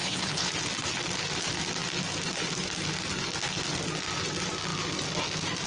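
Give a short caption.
Dosa sizzling in oil on a hot tawa, a steady crackling hiss that starts sharply as it is turned over and slowly dies down as it crisps.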